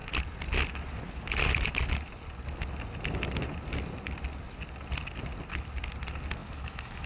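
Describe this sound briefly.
Riding sound from a bicycle-mounted camera.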